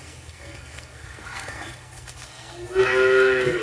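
A Jersey cow mooing once, a single steady call of about a second near the end.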